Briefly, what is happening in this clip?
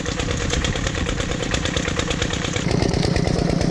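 Single-cylinder diesel engine of a two-wheel walking tractor running steadily under load through wet paddy mud.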